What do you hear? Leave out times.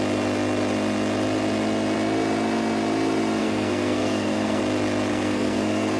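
Engine of a Scag V-Ride stand-on commercial mower running steadily at mowing speed, its pitch wavering slightly now and then.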